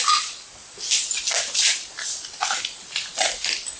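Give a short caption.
Footsteps crunching on grit and debris on bare concrete floor and stairs.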